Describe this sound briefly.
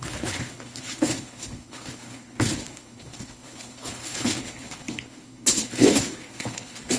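A loaded cart being pushed over a concrete floor.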